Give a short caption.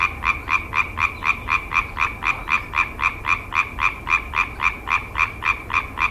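European tree frog (Hyla arborea) calling.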